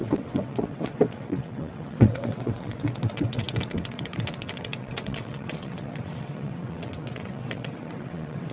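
Hands handling and twisting locs into a bun: rustling and scattered small clicks, with one louder knock about two seconds in and a quick run of fine clicks just after.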